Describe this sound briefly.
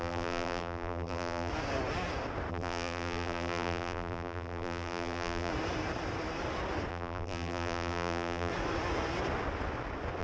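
Suzuki RM125 two-stroke single-cylinder engine running under throttle, its pitch rising and falling and easing off briefly a few times. Wind rushes over the helmet-camera microphone.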